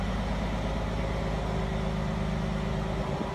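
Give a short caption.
A motor running with a steady, loud, low drone made of several held low tones.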